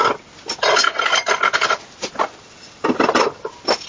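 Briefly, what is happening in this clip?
Steel strut channel and bolt hardware clinking, clattering and scraping in irregular bursts as the metal cross pieces are handled, set down on wooden boards and fitted over the bolts.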